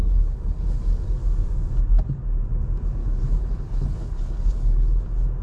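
Steady low rumble of a car's engine and tyres heard from inside the cabin as the car pulls away at low speed.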